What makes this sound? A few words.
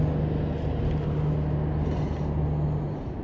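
engine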